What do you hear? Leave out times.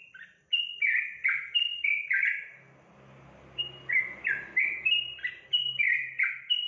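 Yellow-vented bulbul singing.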